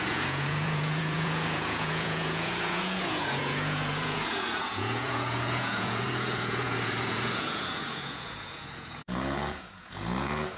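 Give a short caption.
Diesel engines of modified off-road 4x4s running under load as they crawl up a muddy trail, the engine note stepping up and down with the throttle.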